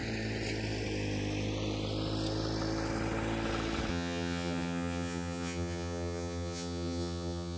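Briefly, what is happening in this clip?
Victa Commodore 160cc two-stroke full-crank engine running steadily under load while the mower cuts thick, long grass.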